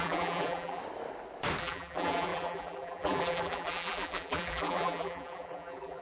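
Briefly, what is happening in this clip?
Legend 'Screw Face' 25-shot consumer firework cake firing shot after shot.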